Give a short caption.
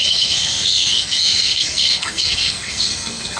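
Outdoor ambience of insects and birds.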